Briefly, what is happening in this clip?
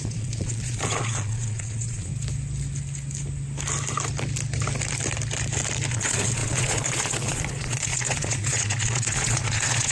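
Hands tearing and crumpling a small bundle of dry material.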